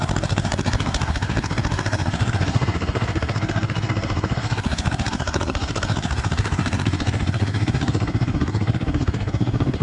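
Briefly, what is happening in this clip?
Ursus C-330M tractor's two-cylinder diesel engine running steadily under ploughing load.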